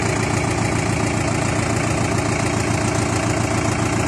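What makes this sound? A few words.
tractor engine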